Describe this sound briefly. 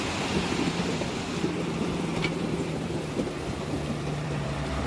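Heavy Tata diesel trucks driving slowly through deep mud, their engines running steadily under load. The engine note shifts up and down several times, loudest close by.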